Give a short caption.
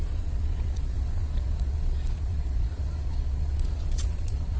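A steady low electrical-sounding hum with a few faint clicks and taps: a plastic action figure being handled and turned over by hand.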